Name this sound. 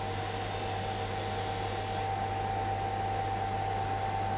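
disc sander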